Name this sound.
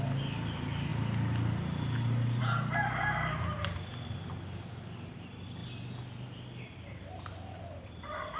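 rooster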